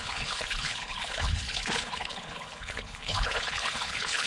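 Water trickling and sloshing as people wade and work a fishing net through shallow water, with one sharp smack about two seconds in.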